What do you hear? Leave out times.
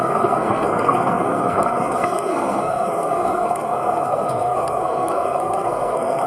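Steady underwater noise as picked up by a camera on a scuba dive: a continuous low drone with no sudden events.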